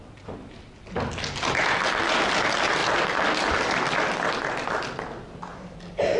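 Audience applauding in a hall to welcome performers. The clapping starts about a second in, runs steadily for about four seconds, then dies away.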